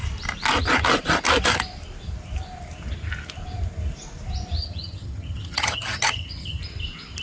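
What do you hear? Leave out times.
Bigeye scad being scraped and cut by hand against a large fixed knife blade: several short clusters of rasping scrapes. Birds call throughout.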